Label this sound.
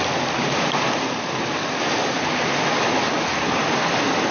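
water wheel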